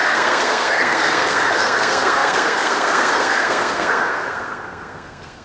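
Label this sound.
applause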